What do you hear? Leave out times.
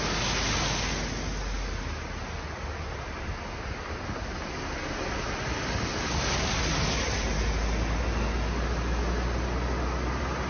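Vehicles driving through floodwater on a road, their tyres throwing up rushing spray, with the low engine rumble of passing vans and a lorry.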